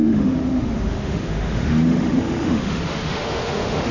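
Sea-Doo Fish Pro personal watercraft under way, its engine note dropping about half a second in, rising briefly around two seconds and falling away again. Rushing water and spray from the hull and wind buffeting the microphone fill the rest.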